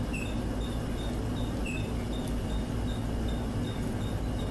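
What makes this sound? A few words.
chirping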